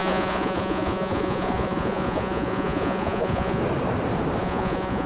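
Shallow surf breaking and washing through foamy water close around the wading angler, a steady rushing noise.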